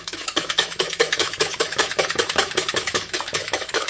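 Wire whisk beating eggs and sugar by hand in a plastic mixing bowl, its wires tapping the bowl in a fast, even clatter of clicks.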